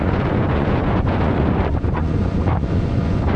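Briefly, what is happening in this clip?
Heavy wind rush on the microphone from riding a Yamaha XSR125, with its single-cylinder four-stroke engine running beneath it. Several times the wind noise eases briefly and the engine's tone comes through more clearly.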